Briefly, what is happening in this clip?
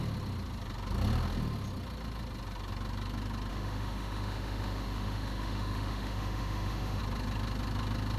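Engine sound of RC toy construction vehicles: a steady low hum with a higher tone that cuts in and out as the toy wheel loader drives.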